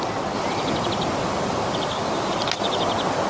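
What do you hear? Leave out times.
Outdoor ambience.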